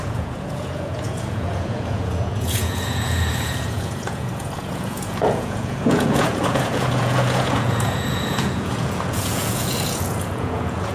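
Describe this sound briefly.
Plastic packet crinkling and rustling as gloved hands shake powder out of it into a plastic bucket.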